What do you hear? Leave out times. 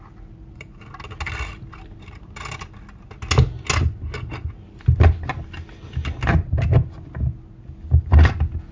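Knocks, clunks and scrapes of a Ryobi ERT-1150V router's motor housing and metal base being handled and fitted back together over its armature on a workbench.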